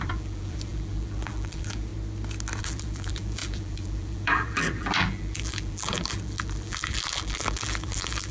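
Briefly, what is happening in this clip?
Plastic piping bag crinkling and tearing as thick green slime is squeezed and pulled out of it by hand, with the slime's sticky crackling.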